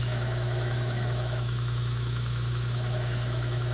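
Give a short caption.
Belt grinder running with a steady motor hum while a knife's handle scales are ground down flush with the tang against the belt.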